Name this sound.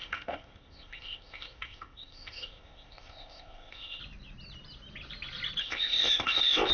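chicken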